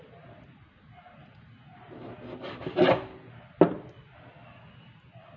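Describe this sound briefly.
Kitchen knife cutting raw pork into small pieces on a cutting board: irregular sharp knocks of the blade on the board, with rasping, scraping strokes between them.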